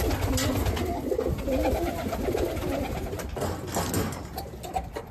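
Domestic pigeons cooing in a loft, with a few sharp knocks, the loudest right at the start and a pair about four seconds in.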